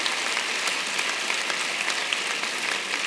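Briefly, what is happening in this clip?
Audience applauding steadily.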